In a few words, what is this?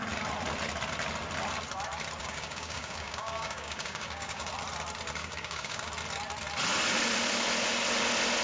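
drag race car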